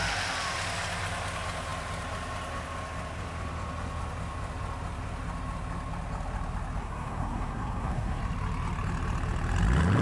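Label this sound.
truck engine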